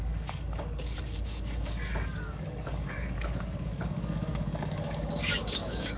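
A large knife slicing through a yellowfin tuna and scraping against a wooden chopping block, with short knocks and a louder burst of sharp scraping strokes near the end. Busy fish-market background noise with a steady low hum and distant voices runs underneath.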